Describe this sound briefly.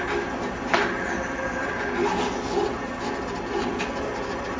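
Roland GX-24 vinyl cutter running a contour cut, its servo-driven cutting carriage and grit rollers moving the blade and paper with a steady mechanical whirr and a few sharp clicks.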